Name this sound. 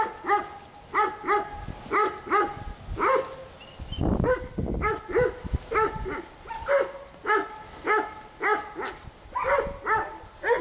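dog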